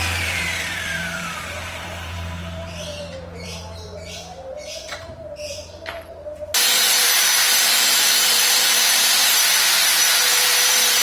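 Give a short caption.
Angle grinder cutting through a steel saw-blade knife blank; after it stops, its whine falls steadily as the disc spins down.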